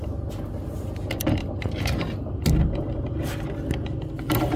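Small clicks and knocks of a DiscoveryOpt ED-PRS GEN2 scope's elevation turret being handled, its zero-stop ring pushed down until it hits bottom. A few separate taps, the sharpest about two and a half seconds in.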